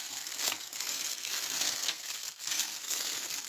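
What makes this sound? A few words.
plastic bag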